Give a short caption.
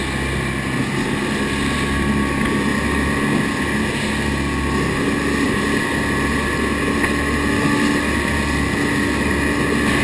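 Outboard motor of a small inflatable boat running at speed.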